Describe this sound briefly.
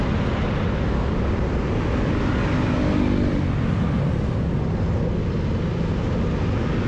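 Road traffic going by.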